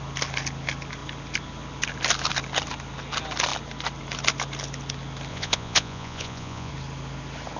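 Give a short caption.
An engine running steadily, a low even hum.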